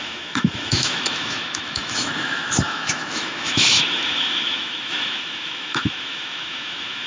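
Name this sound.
computer keyboard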